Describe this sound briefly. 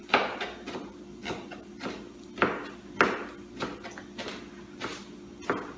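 Cooking utensils clinking, knocking and scraping against pots and pans in a string of sharp clicks.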